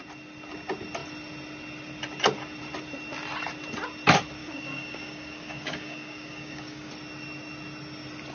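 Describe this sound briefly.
Wire-feed welder striking short tack welds on a thin sheet-metal patch.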